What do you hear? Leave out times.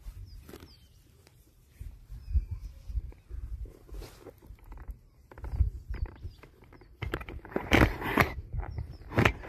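Outdoor ambience while walking with a body-worn camera: gusty rumble on the microphone, rustling and footsteps, and faint bird chirps.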